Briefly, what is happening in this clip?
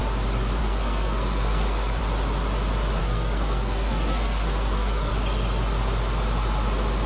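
Steady low hum and hiss of the hall's background noise.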